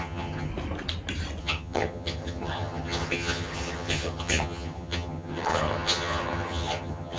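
Forks clicking and scraping against plates as two people eat noodles, a scatter of small irregular clinks with a sharper one about five and a half seconds in.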